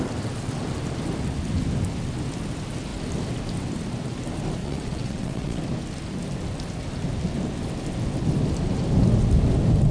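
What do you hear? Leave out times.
Thunder rumbling over steady rain.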